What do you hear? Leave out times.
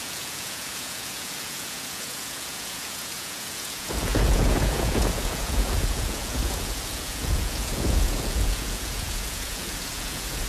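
Thunderstorm: steady rain hiss throughout.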